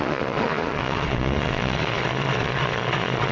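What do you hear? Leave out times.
Jet aircraft noise.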